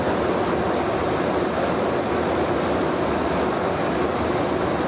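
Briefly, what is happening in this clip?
Steady in-flight cabin noise of a KC-135R Stratotanker: the rumble and rush of engines and airflow.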